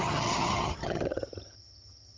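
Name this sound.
cougar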